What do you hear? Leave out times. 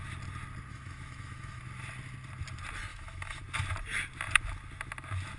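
A snowmobile engine idling steadily.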